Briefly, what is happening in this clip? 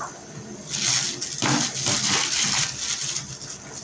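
Kitchen knife sawing crosswise through a salted herring to cut it into portion pieces: scraping and crunching as the blade goes through the fish, with a few sharper knocks of the blade on the surface beneath.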